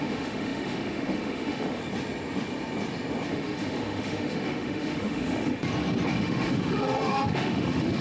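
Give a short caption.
Passenger train running with a steady rumble of wheels and carriages, first inside a long railway tunnel.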